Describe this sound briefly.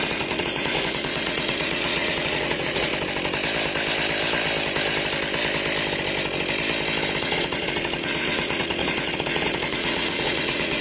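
Stihl MS 261 chainsaw's 50 cc two-stroke engine idling steadily, with no revving.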